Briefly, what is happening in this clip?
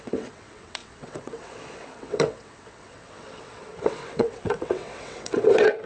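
Hands handling a GoPro camera's retail packaging, a clear plastic display case on a cardboard box. Clusters of plastic clicks, taps and knocks are heard.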